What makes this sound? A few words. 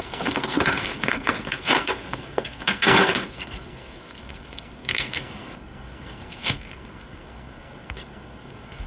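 packaging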